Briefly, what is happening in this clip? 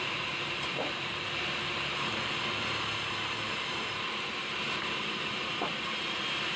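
Sawmill band saw running steadily as it cuts through a large log of soft wood, a continuous hissing whine.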